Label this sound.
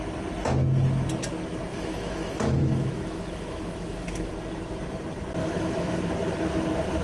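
lathe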